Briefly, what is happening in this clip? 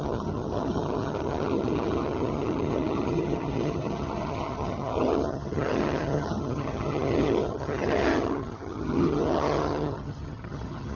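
Wind rushing over the microphone while riding downhill, mixed with board edges scraping and hissing across packed, groomed snow.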